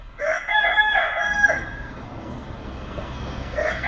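A rooster crowing twice, each crow about a second and a half long; the second crow starts near the end.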